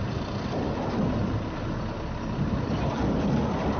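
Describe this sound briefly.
Garbage truck diesel engine revving up and down repeatedly to drive the Amrep front loader's hydraulic arms as they lift a dumpster over the cab and shake it out, with several metallic bangs from the container.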